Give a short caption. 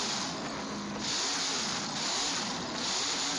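V8 engine of a cement mixer being revved over and over.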